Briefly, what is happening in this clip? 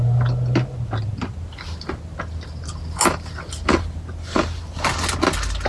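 Almonds being chewed close to the microphone: irregular sharp crunches as the nuts are bitten and ground between the teeth.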